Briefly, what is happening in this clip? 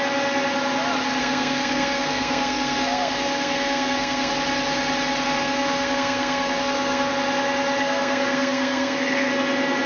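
HQ-90 single-screw plastic pelletizing line running: a steady machine drone with several steady whining tones, from the extruder and the ring blowers that carry and dry the pellets.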